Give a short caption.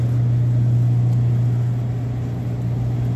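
Wheelchair rolling along a store aisle.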